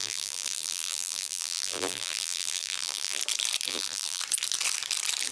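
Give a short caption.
Clear plastic wrap around a new Rubik's-type speedcube crinkling and crackling as fingers pick at it and pull it off.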